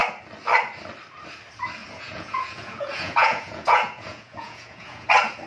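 A dog barking in short, sharp barks, about seven of them, mostly two in quick succession, with a pause in the middle.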